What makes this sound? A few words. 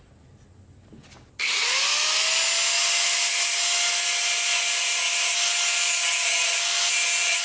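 file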